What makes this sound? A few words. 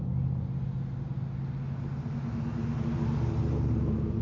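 car engine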